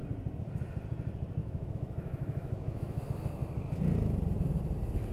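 Honda Grom's 125 cc single-cylinder engine running at low speed as the bike rolls along, a steady low rumble that gets a little louder about three and a half seconds in.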